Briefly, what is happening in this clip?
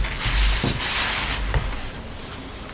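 Rustling and handling noise as a painting on paper or board is moved and swapped.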